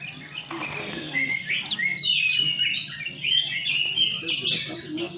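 Bar-winged prinia (ciblek) chirping: a rapid string of short, high chirps and quick sweeping notes.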